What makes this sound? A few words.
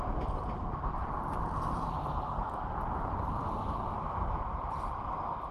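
wind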